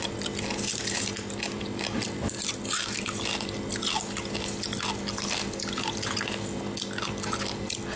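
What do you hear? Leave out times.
Close-up wet chewing and crunching of spicy marinated shellfish in chili oil. Many irregular crisp crunches and mouth clicks run throughout, over a steady low hum.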